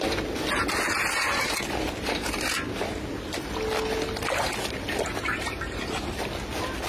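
Clothes being hand-washed in a metal basin of soapy water: wet fabric sloshing and squelching as it is worked by hand, loudest about half a second in, then a plastic scrub brush scrubbing the wet cloth in short uneven strokes.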